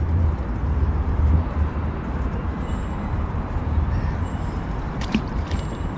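A small perch dropped back into the water lands with a short splash near the end, over steady wind rumble on the microphone.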